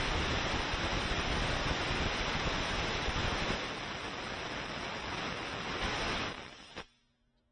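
Compressed-air blow gun blasting a steady, loud hiss as it blows debris out of a small metal part from a high-pressure washer pump. It cuts off abruptly about six and a half seconds in.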